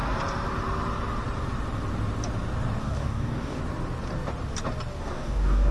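A SOR CN10.5 bus driving along, its engine running under a steady low rumble with road noise. A few sharp clicks or rattles come about four and a half seconds in, and near the end the engine note dips and then rises again as the rumble swells.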